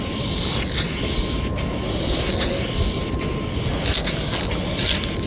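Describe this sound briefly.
Aerosol spray-paint can hissing steadily as paint is sprayed in sweeping strokes.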